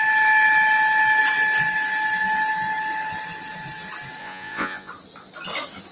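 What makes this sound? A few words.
surgical drill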